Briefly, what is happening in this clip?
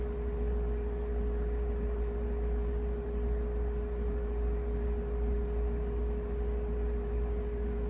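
Steady low hum with one constant pure tone above it, unchanging throughout; no other sound stands out.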